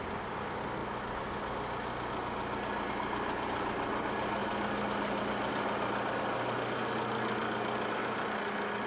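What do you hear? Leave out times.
A truck's engine running steadily.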